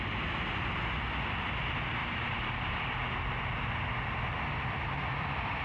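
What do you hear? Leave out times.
Steady static hiss from an air traffic control radio feed between transmissions, with a low hum underneath.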